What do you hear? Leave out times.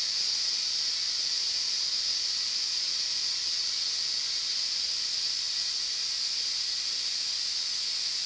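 Steady high-pitched hiss of compressed air flowing through a clip-on air chuck into a Dunlop snow tire that has shifted cords in its tread, over-inflating it toward rupture.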